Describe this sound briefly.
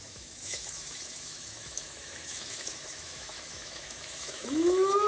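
Battered panfish fillets frying in hot oil in a cast-iron pot: a steady bubbling sizzle with faint crackles.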